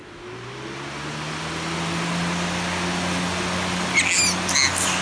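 Electric box fan coming up to speed: its motor hum rises in pitch and loudness over the first two seconds, then holds steady with a rush of air. Near the end a baby gives two short, high squeals.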